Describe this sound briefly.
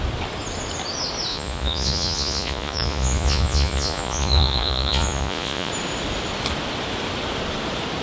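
Small songbirds singing short, repeated high chirping phrases over a steady outdoor wind hiss.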